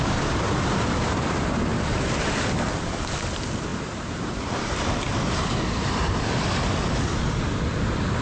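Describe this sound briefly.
Surf breaking and washing over a rocky shoreline, a steady rushing wash that swells a little as waves come in. Wind buffets the microphone underneath it.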